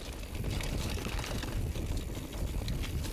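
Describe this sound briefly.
Mountain bike rolling fast down a rocky gravel trail: wind rumbling on the microphone over the tyres crunching on loose stones and the bike rattling.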